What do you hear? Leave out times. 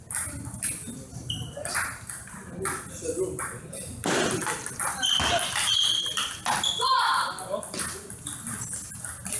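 Table tennis rallies: the ball clicks sharply off the paddles and the tabletop in quick back-and-forth exchanges, with short breaks between points.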